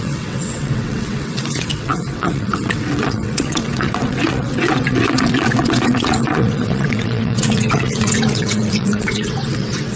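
Dough rings sloshing and splashing in a bucket of grape molasses and water as a metal strainer is swished through it and lifted, with liquid dripping back into the bucket; the splashing is busiest in the middle. A steady low hum runs underneath.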